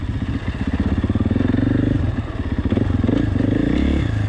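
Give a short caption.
KTM 450 EXC single-cylinder four-stroke enduro engine running.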